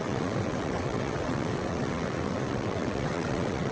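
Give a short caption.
River rapids.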